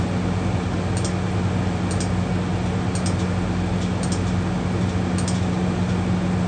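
Computer mouse button clicked about once a second to step through photos, each click a quick double snap, over a steady low electrical hum.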